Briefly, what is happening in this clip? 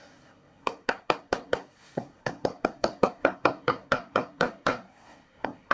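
Hammer tapping a glued wooden filler strip home into the cut end of a steel door.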